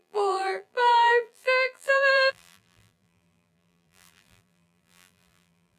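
Domestic cat purring faintly, a low steady rumble, with a few soft rustles of bedding while it is stroked.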